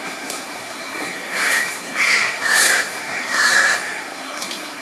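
A crow cawing four times in quick succession, harsh short calls.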